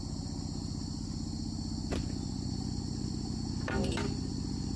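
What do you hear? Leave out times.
Insects chirping steadily in a high, even drone, with sharp knocks breaking through.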